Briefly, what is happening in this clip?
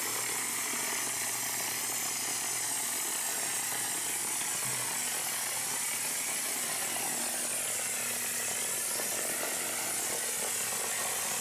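A compressed-air premix spray gun spraying cement premix into a mould: a steady loud hiss of air and spray, with a steady low hum underneath.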